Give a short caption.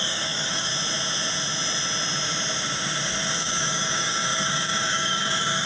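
Small business jet's rear-mounted turbofan engines running as it taxis: a steady rushing sound with a high whine that grows louder as the jet comes closer.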